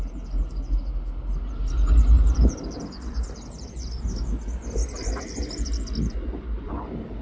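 Low rumble of diesel locomotive 2053 approaching slowly at the head of a coal train, loudest about two seconds in. Small birds chirp high over it until about six seconds in.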